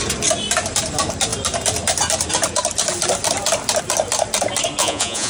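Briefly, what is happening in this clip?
A spoon rapidly beating egg mixture in a steel tumbler.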